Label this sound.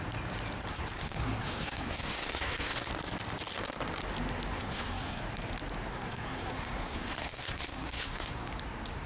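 paper bag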